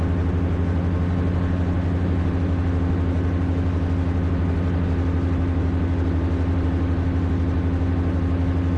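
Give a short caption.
Rotax 582 two-stroke twin engine and propeller of an X'Air Standard microlight running at steady cruise power: an unbroken, even drone.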